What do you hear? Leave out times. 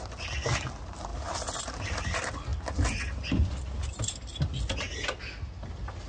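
Small metal objects jingling and clinking as they are handled.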